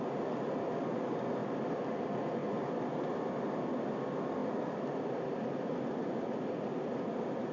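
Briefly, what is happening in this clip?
Cabin noise inside an Airbus A320 climbing out after takeoff: a steady, unchanging rush from its IAE V2500 turbofan engines at high thrust and the air streaming past the fuselage.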